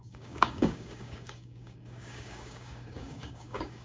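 A cardboard subscription box being handled as it is opened: two sharp knocks just under a second in, then soft rustling of cardboard and a couple of light clicks near the end.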